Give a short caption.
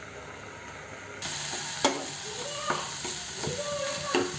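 Chopped tomatoes frying in oil in a pan.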